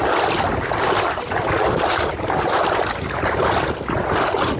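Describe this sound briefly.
Seawater sloshing and splashing in a steady rhythm as someone wades forward through the shallows, one splash with each stride. Wind buffets the microphone throughout.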